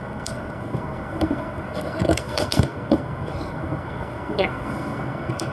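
Light clicks and taps of rubber bands being stretched onto and snapped around the plastic pegs of a Rainbow Loom, irregular, with a quick cluster of them about one and a half to two and a half seconds in.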